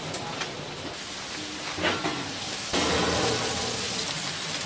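Pork frying with a steady sizzle and a few knocks. The sizzle gets louder about two and a half seconds in.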